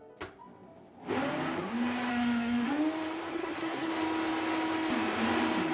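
High-powered countertop blender running, blending a thick smoothie of fruit and greens. A click comes first, then the motor starts about a second in with a loud whir. Its whine steps up in pitch about two and a half seconds in and then holds steady.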